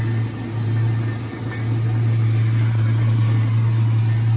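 A loud, steady low hum with a weaker rumble above it, dipping slightly twice early on.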